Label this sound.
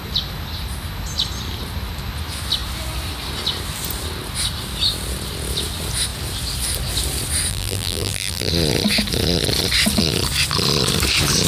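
dog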